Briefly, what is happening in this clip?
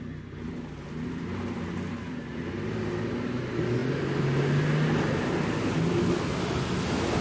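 Toyota Land Cruiser HDJ80's 4.2-litre straight-six turbo-diesel running hard close by, a steady low drone.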